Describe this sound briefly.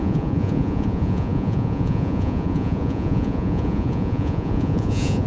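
Steady road and engine noise heard inside a car driving at highway speed, a low rumble that does not change.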